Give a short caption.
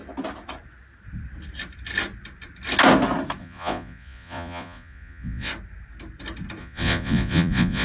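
Handling noise from hands working on battery cables and terminals close by.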